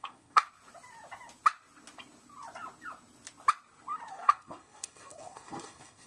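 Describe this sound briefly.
Farmyard poultry calling: short clucking calls scattered throughout.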